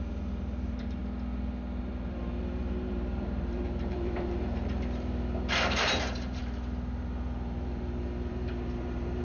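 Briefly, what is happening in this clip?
Diesel engines of a John Deere compact track loader and a mini excavator running steadily while the excavator, chained to the loader's front, swings the loader around on ice.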